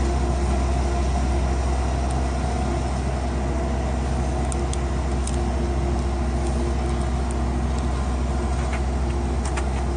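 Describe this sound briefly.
A steady mechanical hum, like a motor or fan running.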